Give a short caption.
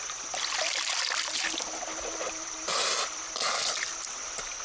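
Bare feet wading through shallow river water, each step splashing and sloshing at an uneven pace, about eight splashes in all.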